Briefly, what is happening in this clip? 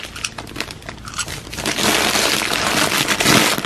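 A plastic postal mailer bag being torn open and handled by hand, a continuous crinkling and crackling of thin plastic, with the clear plastic packet inside rustling as it is pulled open.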